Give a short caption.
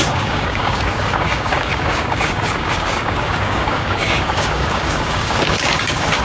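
Soft 9B graphite pencil scratching in short strokes on rough watercolour paper.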